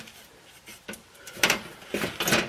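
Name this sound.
metal panel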